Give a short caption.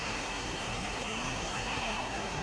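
XK X300 quadcopter's motors and propellers running in flight, a steady buzz with a thin high whine.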